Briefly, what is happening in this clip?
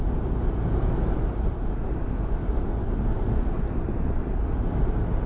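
Motorcycle cruising at a steady speed on an open road: engine running evenly under a loud, steady rush of wind on a helmet-mounted microphone.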